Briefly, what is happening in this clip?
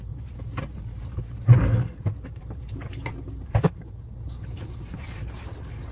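Plastic refrigerator drawers and shelf parts knocking and scraping against each other and a stainless steel sink as they are scrubbed and rinsed, with a few sharp clunks.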